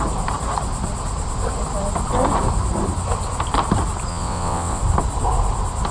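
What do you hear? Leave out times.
Insects trilling steadily on one high pitch, like crickets, with a few light knocks and rustles as a rope is worked loose at the bow of a plastic kayak.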